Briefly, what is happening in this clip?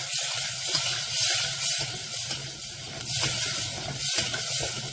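Blended chilli, dried-shrimp and turmeric paste sizzling with many pops as it fries in a hot stainless steel pot, stirred with a ladle.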